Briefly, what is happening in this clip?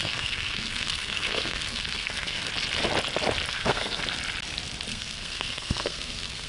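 Butter and vegetables sizzling in a pan set over a wood campfire, with scattered sharp pops and crackles.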